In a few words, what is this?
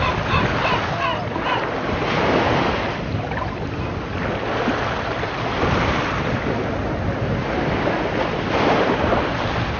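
waves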